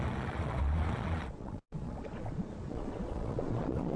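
Shallow stream water: a steady rushing hiss that cuts off briefly about one and a half seconds in, then gentle trickling and lapping with many small drips, growing a little louder toward the end.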